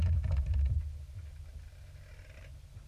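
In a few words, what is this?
wind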